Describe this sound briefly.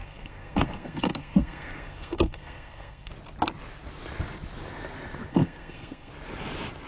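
About nine irregular knocks and clunks of ice-fishing gear being handled and set down in a sled.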